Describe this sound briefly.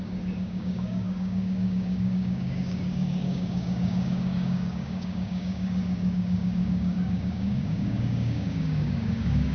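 A vehicle engine idling steadily close by, a constant low hum over wet-street traffic.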